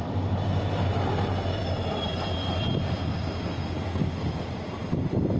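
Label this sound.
diesel train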